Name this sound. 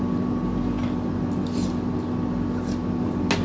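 cutlery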